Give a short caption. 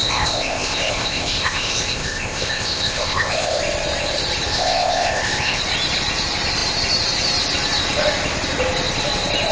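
Birds calling: scattered high chirps and trills over a steady high-pitched tone.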